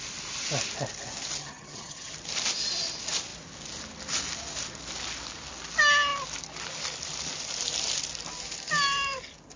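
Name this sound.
cat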